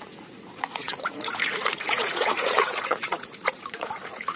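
Muddy water sloshing and splashing in a plastic tub as toys are swished through it to wash them. It picks up about a second in, with many irregular splashes.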